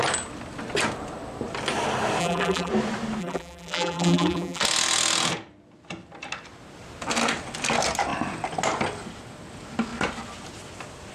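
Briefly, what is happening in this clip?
Chrome sockets, extensions and ratchets clinking and rattling as they are handled and set down in a steel toolbox drawer: irregular sharp metallic clinks, with a few longer rattles.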